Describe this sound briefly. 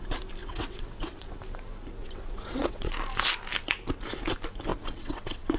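Large shrimp being peeled and eaten close to a clip-on microphone: a steady stream of small crackles and clicks of shell and flesh.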